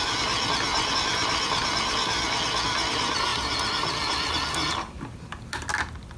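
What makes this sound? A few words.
mini washing machine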